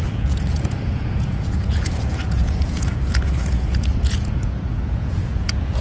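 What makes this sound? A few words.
tape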